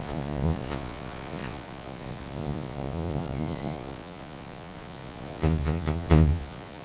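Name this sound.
thunderstorm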